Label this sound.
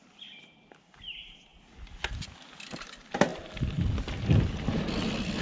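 mountain bike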